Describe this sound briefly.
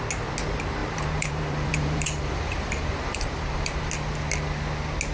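Balisong (butterfly knife) being flipped: irregular, quick metallic clicks and clacks as the handles swing around the pivots and knock against each other and the blade.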